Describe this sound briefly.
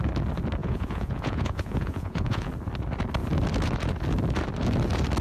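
Heavy wind buffeting on the microphone aboard a RIB speedboat running at high speed, with the boat's outboard engine and rushing water underneath, steady throughout.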